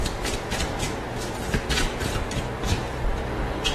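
A tarot deck shuffled by hand: soft, scattered clicks and slides of card against card, fairly quiet.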